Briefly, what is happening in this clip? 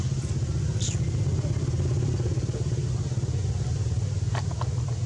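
Steady low motor rumble.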